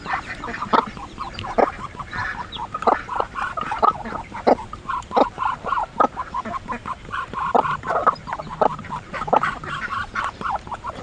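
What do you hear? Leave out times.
Free-range chickens clucking.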